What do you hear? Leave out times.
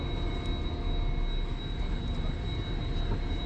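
Steady mechanical drone over a low rumble, with constant high whining tones, from the boat's idling engines as it sits near the fish.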